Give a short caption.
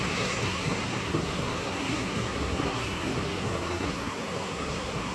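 Small waves washing up a sandy beach in a steady rush of surf, with wind buffeting the microphone.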